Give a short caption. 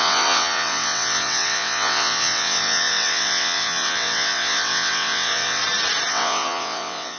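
Angle grinder mounted in a cut-off stand, its abrasive disc cutting through a steel rebar.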